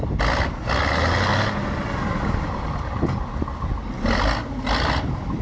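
An all-terrain vehicle's engine runs low and steady as it wades through slushy, ice-choked water. A rushing noise swells in several short surges over it.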